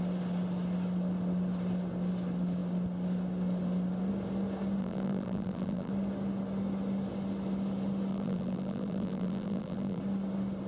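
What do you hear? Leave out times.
Yamaha jet ski engine running at speed with a steady drone, over rushing water and wind noise on the microphone.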